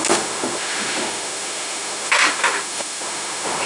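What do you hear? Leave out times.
Wire whisk beating eggs and cornstarch in a glass bowl.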